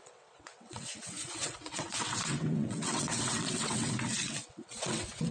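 Handling noise from the recording camera being moved about over a table: rustling and scraping with many small clicks, mostly between about one and five seconds in.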